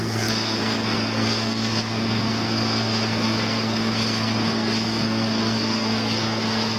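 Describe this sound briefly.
A motorboat's engine running at a steady pitch while under way, with wind and water rushing past.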